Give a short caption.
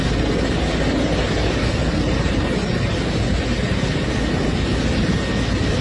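Military helicopter running on the ground, its engines and rotor making a steady, loud noise with a faint high whine.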